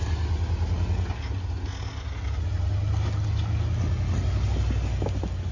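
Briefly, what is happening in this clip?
Engines of rock-crawling buggies running at low, crawling speed over boulders, the throttle swelling and easing as they climb.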